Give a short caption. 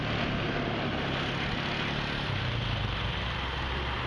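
Vehicle engine running steadily, a low hum under a broad rush of noise.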